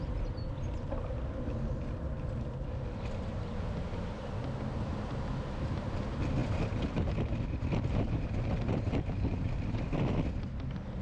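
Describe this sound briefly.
Steady low rumble of wind on the microphone and rolling noise while riding an e-bike along a bike path.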